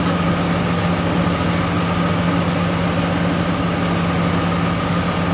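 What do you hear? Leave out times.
Steady low mechanical hum at a constant level, with a few faint soft clicks from oily slime being kneaded by hand.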